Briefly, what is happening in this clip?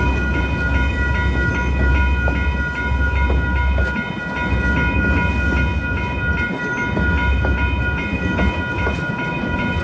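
Freight train of log-laden flat wagons rolling slowly past close by: a low rumble and steady wheel noise with occasional clicks of wheels over rail joints, under a steady high ringing of several tones held throughout.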